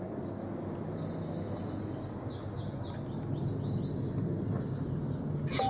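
Small birds chirping and trilling over steady background noise. Near the end a doorbell button is pressed and the bell sounds with a sudden, sustained ringing tone.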